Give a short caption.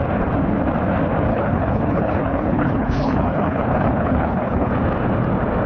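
Boeing 737-800 airliner's CFM56-7 jet engines heard during touchdown and landing rollout.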